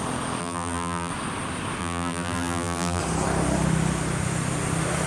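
Distant engine running steadily with a low hum that swells a little about three and a half seconds in, over outdoor background noise and a thin steady high tone.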